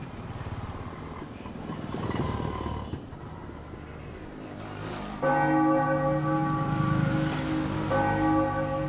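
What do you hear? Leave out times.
Layered, sustained bell-like ringing tones over a soft, shifting wash of sound.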